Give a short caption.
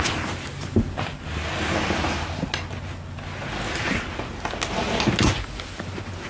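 A kitten playing with a plastic toy rifle on carpet.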